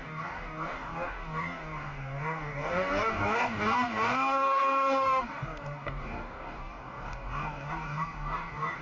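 Snowmobile engine running with the throttle worked up and down while riding through deep powder. About two and a half seconds in it climbs to high revs, holds there loudly for about a second, then drops off abruptly as the throttle is released, before returning to uneven part-throttle running.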